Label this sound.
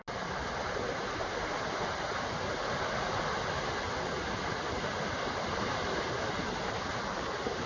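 waterfall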